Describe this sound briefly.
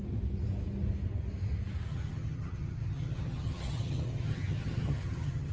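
Norfolk Southern freight train's hopper and gondola cars rolling past close by: a steady low rumble of steel wheels on the rails, with a few brief higher hissing stretches.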